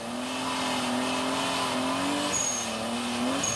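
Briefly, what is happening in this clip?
Turbocharged BMW E30 doing a burnout: the engine is held at high revs, with a few brief dips and rises, while the rear tyres spin and squeal on the asphalt.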